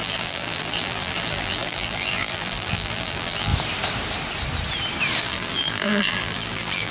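Outdoor ambience: a steady background hiss with scattered small bird chirps, a falling chirp about four and a half seconds in, and one short, louder pitched call about five and a half seconds in.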